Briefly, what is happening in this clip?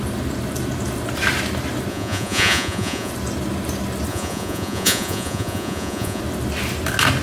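Batter-coated sweet potato slices frying in hot oil in a deep pan, a steady sizzle and crackle. Scattered clicks and knocks of utensils and handling come through it.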